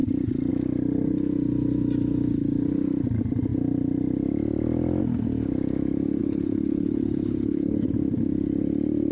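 Dirt bike engine running under way at a steady pitch, with a brief dip a little past halfway.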